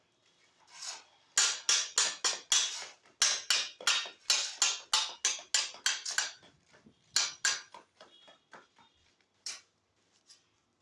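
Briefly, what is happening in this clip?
Rapid repeated striking on a concrete stamping mat pressed onto a fresh concrete floor.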